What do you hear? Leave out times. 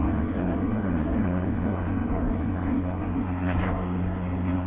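Engine of a small remote-controlled crawler dozer (a 'house cat') running steadily as it moves a modular home section up a gravel driveway, with a few short knocks.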